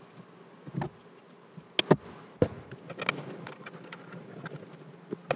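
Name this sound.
cordless drill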